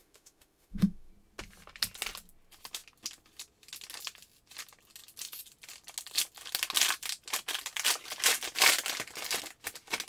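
Foil trading-card pack being torn open and its wrapper crinkled in the hands, the crackling thickest in the second half. A single sharp knock about a second in.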